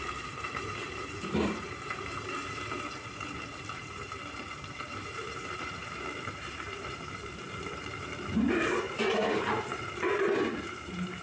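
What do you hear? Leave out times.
Onions and capsicum frying in oil under a steel lid in a kadhai, a steady muffled sizzle.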